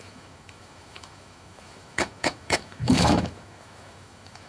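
Fly-tying materials and tools handled at the vise: three quick sharp clicks, then a brief, louder rustle about three seconds in.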